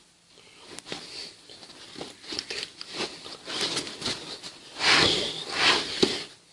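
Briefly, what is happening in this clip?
Leather jacket rustling and creaking with quick hand and arm movements.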